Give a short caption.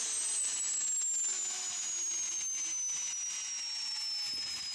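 Tiernay turbine engine spinning down, its high whine falling steadily in pitch as the rotor coasts.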